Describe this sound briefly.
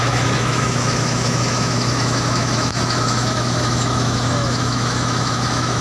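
Tractor-driven grain thresher running steadily: a constant engine hum mixed with the whir of the thresher's spinning shafts, pulleys and belts.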